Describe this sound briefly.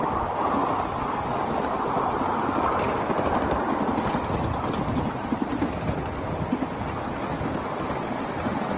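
Running sound of a 7.5-inch gauge ride-on live steam train, its wheels rolling and clicking over the rails.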